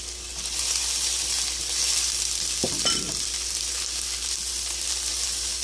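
Sliced onions and whole spices sizzling in oil and ghee in a non-stick pan, stirred with a silicone spatula. The crackling sizzle grows louder about half a second in as the stirring starts, with a single knock about two and a half seconds in.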